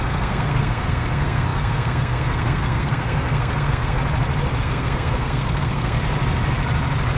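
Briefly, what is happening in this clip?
Go-kart's single-cylinder four-stroke engine running at low, steady revs, heard up close from the driver's seat, with other karts' engines running nearby.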